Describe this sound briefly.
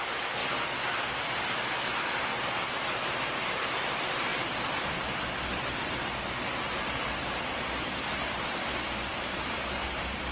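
Container freight train wagons rolling past at close range: a steady, loud noise of steel wheels on rail.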